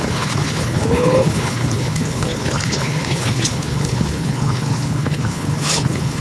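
Baby macaque giving one short, faint rising call about a second in, over a steady low hum and scattered faint ticks.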